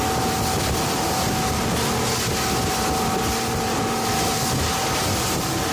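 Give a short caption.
Motorboat under way: the engine runs steadily with a constant hum, under heavy wind noise on the microphone and water rushing and splashing past the hull.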